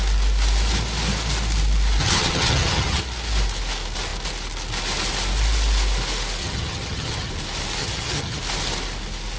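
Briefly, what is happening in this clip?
Hailstones and heavy rain pelting a car's roof and windscreen, heard from inside the car as a dense clatter of hard hits. Under it runs a low rumble that swells several times.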